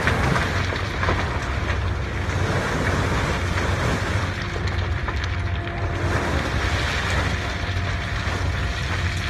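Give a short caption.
Trimming grab on a crane biting into a pile of coarse quartz lumps and closing through it.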